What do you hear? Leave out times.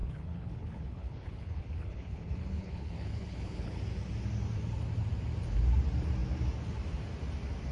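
Outdoor street ambience on a snowy street.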